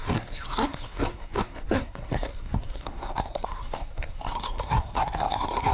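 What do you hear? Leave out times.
Crushed ice crunching between the teeth as it is chewed: a continuous run of loud, crisp, crackling crunches, picked up close by a clip-on microphone.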